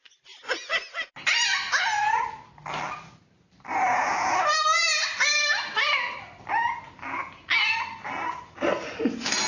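French bulldog puppy yapping and whining: a run of short, high yips with one longer, wavering whine about four and a half seconds in.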